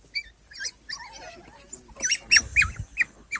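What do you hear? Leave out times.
African wild dog pups squeaking and twittering in quick runs of short high-pitched calls as they crowd and nuzzle an adult's mouth, begging for food. The calls come in bursts.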